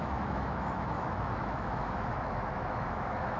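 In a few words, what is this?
ambient noise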